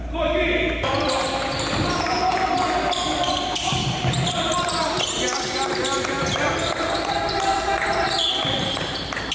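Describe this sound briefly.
A basketball bouncing again and again on a gym's hardwood floor, with people talking over it in the echoing gym.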